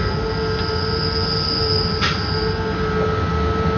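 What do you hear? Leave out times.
Driver's cab of an SNCF BB 27300 electric locomotive under way: a steady rumble from the running gear on the rails, with a whine that rises slowly in pitch as the train gathers speed.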